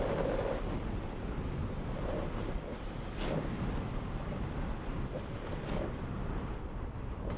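Heavy wind rush over the microphone of a motorcycle at highway speed, with the Yamaha MT-15's single-cylinder engine running steadily underneath.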